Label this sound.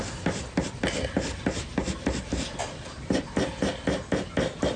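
colored pencil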